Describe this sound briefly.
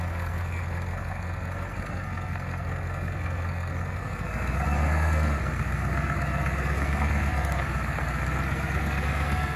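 A 2001 Ford F-550's 7.3 L Power Stroke turbo-diesel V8 idling steadily just after being started.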